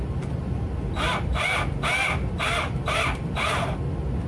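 Hand drill blipped about six times in quick succession, each a short whine that rises and falls in pitch as the bit works into soft cast resin to open up a hole for an LED.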